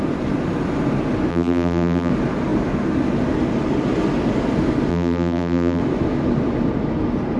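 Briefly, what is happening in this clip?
Steady road and engine noise of a car being driven along a city street, heard from inside the cabin.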